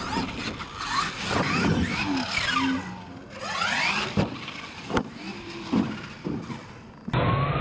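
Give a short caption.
Radio-controlled monster truck's electric motor and drivetrain whining, rising and falling over and over as the throttle is worked, with a few sharp knocks from the truck landing and tumbling on the ramps.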